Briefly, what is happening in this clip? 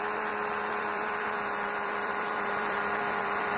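Quad City Challenger II ultralight in steady cruise: the engine and propeller drone at a constant pitch under heavy wind rush on the microphone.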